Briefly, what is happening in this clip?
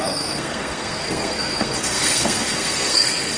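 Passenger train heard from aboard a car: a steady rumble and clatter of wheels on the rails.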